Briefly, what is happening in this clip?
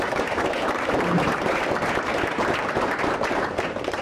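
Audience applauding.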